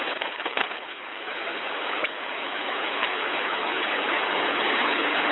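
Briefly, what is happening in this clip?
Shortwave radio static through a WebSDR receiver: an even hiss cut off sharply above about 4 kHz, with scattered crackles and a faint steady hum, and no voice on the channel.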